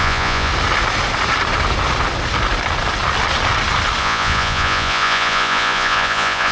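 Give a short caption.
Wind rushing and buffeting over the microphone, with skis sliding and scraping on the piste during a downhill run.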